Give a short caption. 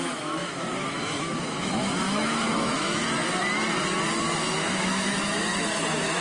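A pack of 1/5-scale petrol RC touring cars racing. Their small two-stroke engines buzz and rise and fall in pitch as they rev, many engines overlapping at different pitches.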